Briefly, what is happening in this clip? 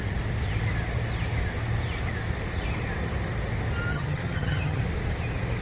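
A steady low rush of outdoor background noise.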